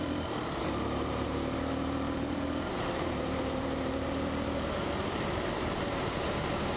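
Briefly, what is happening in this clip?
Motorcycle engine accelerating through the gears: its pitch climbs, drops briefly at a shift, climbs again, and after two shifts settles to a steady cruise under the rush of wind and wet-road noise.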